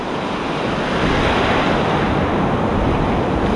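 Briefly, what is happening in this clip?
Surf washing onto a beach.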